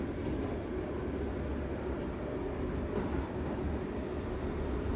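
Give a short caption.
R68 subway car running along the track, heard from inside the car: steady wheel and rail noise with some clickety-clack.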